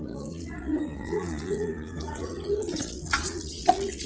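Water showering from the sprinkler rose of a plastic watering can onto loose potting soil, a steady splashing hiss. A couple of light clicks about three and three and a half seconds in.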